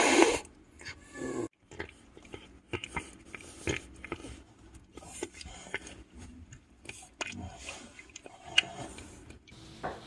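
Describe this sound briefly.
A cat eating wet food.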